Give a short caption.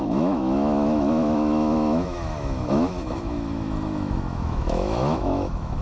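Kawasaki KX250F motocross bike's four-stroke single-cylinder engine being ridden hard around a dirt track. It revs up and falls back over and over as the rider accelerates and backs off.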